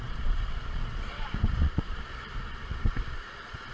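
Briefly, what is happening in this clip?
Whitewater rapids rushing past an inflatable raft, with wind and splashing buffeting the microphone.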